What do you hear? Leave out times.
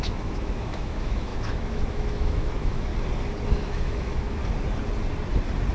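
Outboard motor of a passing cabin boat running steadily, heard as a low rumble with a faint steady hum, mixed with wind buffeting the microphone.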